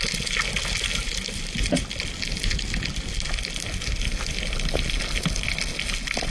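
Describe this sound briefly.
Underwater coral-reef ambience picked up by a camera in its housing: a steady crackle of many tiny sharp clicks over a hiss, the typical sound of snapping shrimp on a reef.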